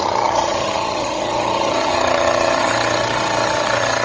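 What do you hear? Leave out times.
Wilesco toy live-steam engine running steadily at its top speed, the flywheel spinning fast.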